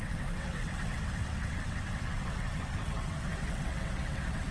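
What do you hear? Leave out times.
A Hummer H1's engine idling steadily, an even low running sound that holds without revs or changes.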